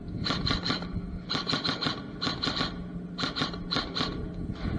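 Airsoft gun firing close by in quick strings of about four or five shots at a time, repeated about five times.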